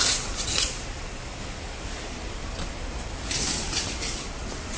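Flame hissing as the old rubber bush is burned out of the rear dead axle's bush eye: a loud hiss at the start and another about three and a half seconds in, with a low steady background between.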